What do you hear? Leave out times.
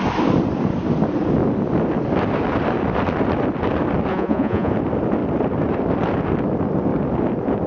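Wind buffeting the microphone.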